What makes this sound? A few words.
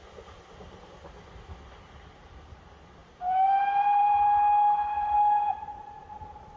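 steam whistle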